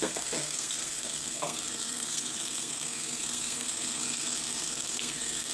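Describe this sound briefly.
Sliced onions and spices sizzling in hot oil in a metal sufuria as they fry down towards browning, with scattered clicks and scrapes of stirring against the pan.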